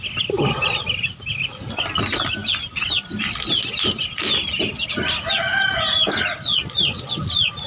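Birds chirping busily: many short falling chirps, several a second, with a lower pitched call near the middle. Light clicks and scrapes of fingers picking worms off wet gravel.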